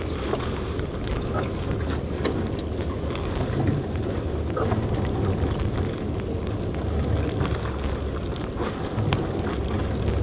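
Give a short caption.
Nylon monofilament gill net rustling and crackling in gloved hands, with many small sharp clicks, as a spiny lobster is worked free of the mesh. A steady low rumble of wind and boat noise lies under it.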